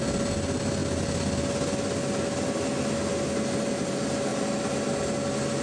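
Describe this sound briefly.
Search-and-rescue helicopter's turbine engines and rotors running steadily, with a steady high whine, heard from inside the cabin.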